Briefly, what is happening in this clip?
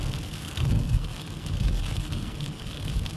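Steady noise of a Dacia Duster 1.3 TCe 4x4 driving on the road: tyre and wind hiss over a low rumble that swells and dips.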